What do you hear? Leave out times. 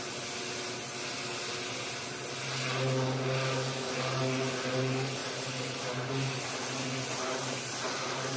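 Pressure washer running: a steady motor hum under the hiss of the water jet blasting muck off a shed floor.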